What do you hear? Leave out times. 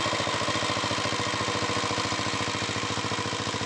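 Kubota power tiller's engine running steadily while ploughing a rice field, slowly growing fainter.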